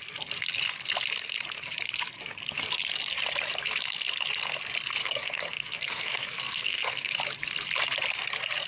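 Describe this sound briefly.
Steady stream of water splashing into a plastic basin of water, with occasional clicks and sloshes as a hand stirs small sea snails in it.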